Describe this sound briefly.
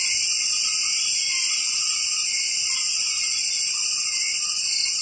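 Steady, shrill chorus of insects in several high layers, with a fainter wavering note lower down.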